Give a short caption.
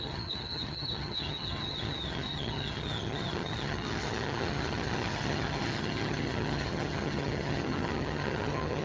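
Freight train of covered hopper cars rolling past at close range: a steady rumble of steel wheels on the rails.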